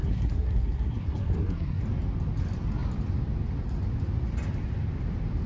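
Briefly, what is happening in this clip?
Heavy trucks running at low speed, a steady low rumble with a few short clanks.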